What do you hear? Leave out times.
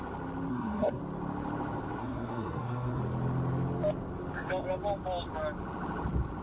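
Police car siren sounding throughout, breaking into fast warbling yelps a few times, over constant road noise from a pursuing cruiser.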